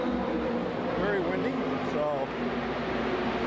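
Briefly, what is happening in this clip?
Race car engines running at speed on the track during practice, heard from the pit garages: a loud, steady multi-toned engine note whose pitch slowly falls as the cars go by.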